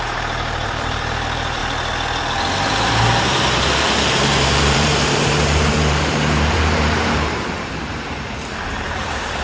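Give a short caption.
JR Central Kiya 97 series diesel railcar's engine running and pulling its flat wagons away slowly.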